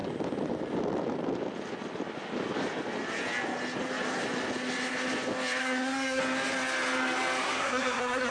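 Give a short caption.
Engines of six-wheeled racing ATVs running hard around a dirt track, their pitch wavering up and down as the drivers work the throttle.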